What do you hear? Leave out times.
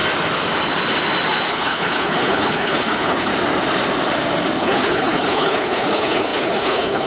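Boeing 747-400's four jet engines on final approach, the roar growing louder as the jet comes close and low, with a high fan whine on top that drifts slightly down in pitch as it passes.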